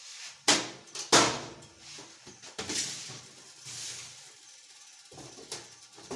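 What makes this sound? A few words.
baking tray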